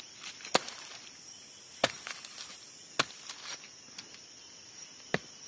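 A blade chopping into a spiky forest fruit on the ground, about four sharp strokes a second or so apart with lighter taps between. Insects drone steadily and high-pitched behind it.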